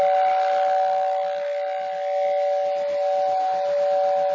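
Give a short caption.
Lionel toy train's electric whistle sounding a two-note chord.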